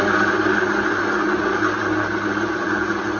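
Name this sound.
blender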